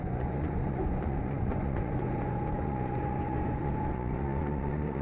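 Go-kart engine running at speed, heard from the driver's seat, with a thin whine that climbs slightly in pitch as it goes.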